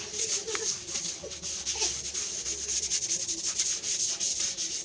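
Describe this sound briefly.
Brush scrubbing a wet concrete floor.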